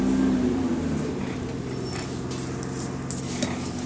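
Bus engine and cooling fan droning, heard from inside the upper deck; the pitch drops about a second in and stays lower as the bus slows for a stop.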